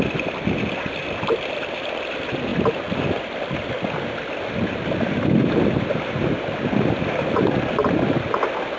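Shallow water running and trickling over stones along a flooded path, with a low gusty rumble of wind on the microphone. There are a few sharp clicks, a cluster of them near the end.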